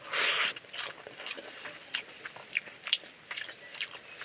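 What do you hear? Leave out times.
Close-up eating sounds of chicken curry and rice eaten by hand: irregular wet chewing, lip smacks and the squelch of rice and gravy worked between the fingers.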